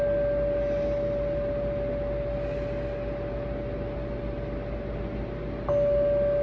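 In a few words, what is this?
singing bowl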